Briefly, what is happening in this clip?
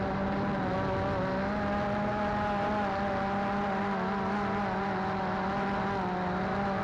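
Multirotor drone's electric motors and propellers running close to the microphone, a loud steady buzz whose pitch wavers up and down as the motors speed up and slow down.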